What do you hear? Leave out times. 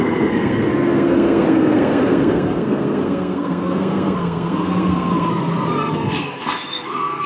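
Natural-gas Peterbilt 320 garbage truck with a Pendpac side-loader body running as it drives and pulls up, with squeals and whines gliding up and down in pitch over the engine noise.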